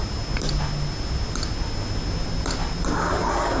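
About five sharp, irregularly spaced clicks of a computer pointing device as the drawing app's tools are used, with a short soft hiss shortly before the end.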